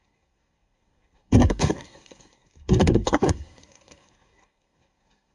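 Two short bursts of knocks and cracks, about one and a half seconds apart: something solid being struck or broken. The first burst comes a little over a second in, the second about two and a half seconds in.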